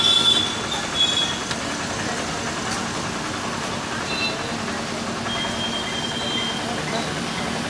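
Steady rumble of a passing vehicle with faint, drawn-out high squeals near the start and again in the second half, under faint background voices.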